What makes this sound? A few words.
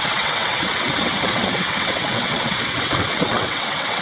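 diesel engine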